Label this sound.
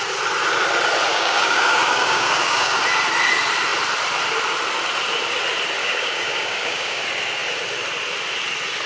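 ambient noise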